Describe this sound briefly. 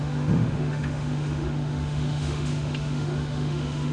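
Steady low electrical machine hum, like an appliance motor or air conditioner running.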